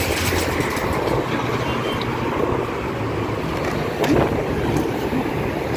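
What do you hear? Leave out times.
Plastic shopping cart rolling over paving stones: a steady rattling rumble from its wheels.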